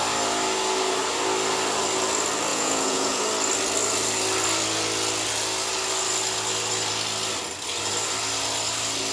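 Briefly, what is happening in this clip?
A power tool running steadily and loudly, its pitch shifting now and then.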